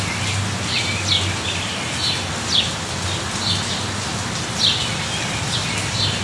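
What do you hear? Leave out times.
Steady rain falling, with small birds chirping over it.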